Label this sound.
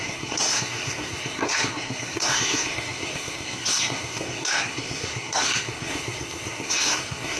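stirring spoon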